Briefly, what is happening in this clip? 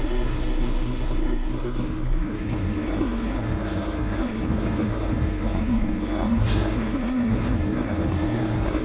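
Mercedes-Benz Citaro bus engine running with a steady low rumble.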